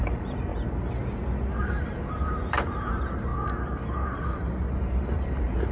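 Birds calling in the trees: a few lower calls between about one and a half and four seconds in, and faint high chirps throughout. A single sharp click comes about two and a half seconds in, and a steady low rumble runs underneath.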